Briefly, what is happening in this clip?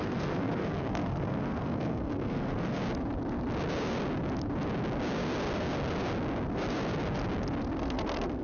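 Wind rushing over the microphone with road noise while riding a Daymak Kingston 72-volt electric scooter.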